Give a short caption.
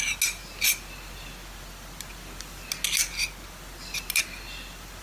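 Metal spoon clinking against the inside of a white ceramic coffee mug while stirring, each tap ringing briefly.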